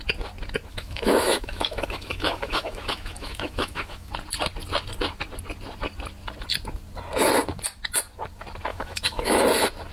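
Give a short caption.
Close-miked mouth sounds of eating thick noodles in a spicy sauce: continuous wet chewing with small crunches and clicks, broken by several louder slurps of noodles.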